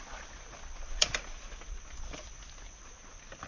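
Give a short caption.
Rustling and scattered light knocks as a hand gropes among dead wood, leaf litter and rock.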